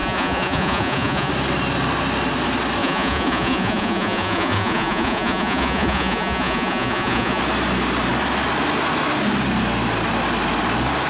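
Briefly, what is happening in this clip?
Kubota combine harvester diesel engines running and being revved, their pitch rising and falling several times.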